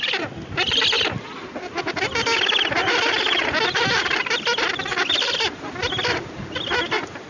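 Gentoo penguins calling in their colony: a series of harsh, rapidly pulsed calls in several bouts, the longest and loudest about two and a half to four seconds in.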